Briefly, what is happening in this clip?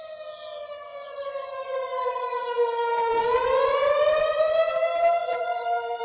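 Federal Signal 2001-DC outdoor warning siren sounding the attack signal, a wavering wail.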